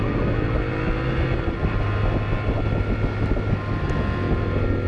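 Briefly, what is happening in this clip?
Police motorcycle engine accelerating hard, its pitch rising in several sweeps as it runs up through the gears, over a continuous two-tone siren.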